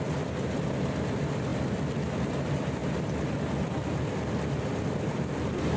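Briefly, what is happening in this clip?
Wright R-2600-20 Twin Cyclone 14-cylinder radial engines of Grumman TBM Avengers running up on the ground, a loud, steady, deep rumble.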